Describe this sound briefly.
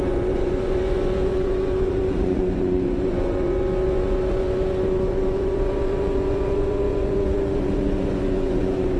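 BMW S1000RR M's inline-four engine, heard from the saddle while riding at fairly steady revs.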